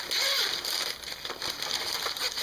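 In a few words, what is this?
tissue paper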